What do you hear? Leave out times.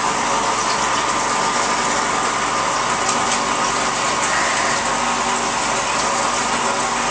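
Aquarium equipment running: a steady hum and hiss, with air bubbling in the tank.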